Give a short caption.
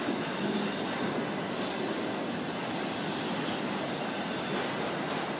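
Freight train of autorack cars rolling past close by: a steady rumble of steel wheels on rail with runs of rapid clicking as the wheels cross rail joints.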